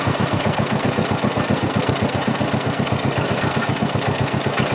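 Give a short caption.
Small crawler bulldozer's engine running steadily with an even, fast pulse, as the dozer pulls back and forth on a chain. A few short sharp clanks stand out over it.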